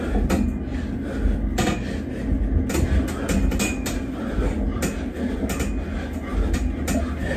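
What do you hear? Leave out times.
Steel dip bars clicking and knocking irregularly as a man does repeated dips on them, the frame and fittings rattling under his weight.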